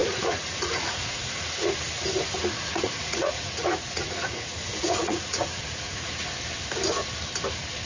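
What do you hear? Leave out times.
Chopped beef innards sautéing in a pan with a steady sizzle.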